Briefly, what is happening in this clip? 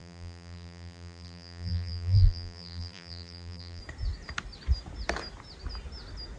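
Small songbirds singing.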